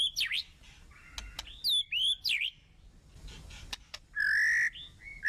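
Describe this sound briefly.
White-rumped shama singing loudly.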